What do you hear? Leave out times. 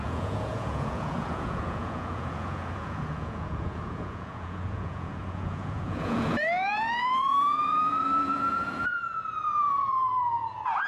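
Emergency vehicle sirens wailing faintly under steady traffic and engine rumble.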